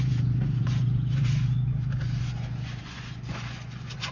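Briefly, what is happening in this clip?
Hands handling a plastic oil funnel and the engine's oil filler, making scattered light clicks, knocks and scrapes.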